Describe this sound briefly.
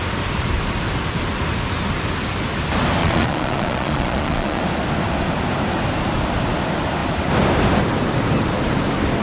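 Water pouring over a dam wall as a man-made waterfall, a steady rushing with no break.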